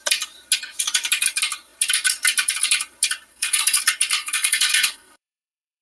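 Computer keyboard typing: rapid key clicks in three bursts, with short pauses about one and a half and three seconds in, stopping shortly before the end.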